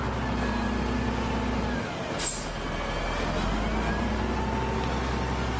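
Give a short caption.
Heavy diesel engine of a wheel loader working steadily under load as it pushes stone, with a whine that rises and falls in pitch.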